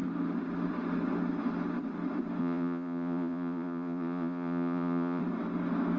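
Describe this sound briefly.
Tow boat's inboard/outboard motor running steadily at speed, a constant low drone with a fast even pulse, heard as played back through a TV speaker.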